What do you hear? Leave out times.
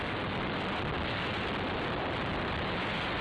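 Electric motor and propeller of an E-flite Funtana 300 foam RC plane, heard in flight from a camera on its fuselage: a loud, steady rush of propeller noise and air, with a faint motor hum that wavers slightly in pitch.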